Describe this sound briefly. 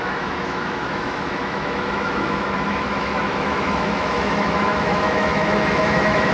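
JR Freight EH500 electric locomotive hauling a container freight train, approaching and passing at speed. Steady whining tones ride over the rumble of the wheels, growing steadily louder as the train nears.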